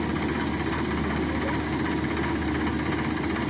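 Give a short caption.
Preet combine harvester's engine and machinery running steadily as it unloads paddy grain through its unloading auger.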